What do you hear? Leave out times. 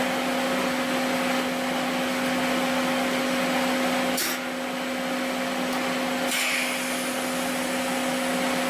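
Air compressor running with a steady hum and hiss.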